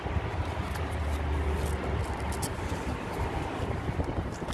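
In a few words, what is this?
background noise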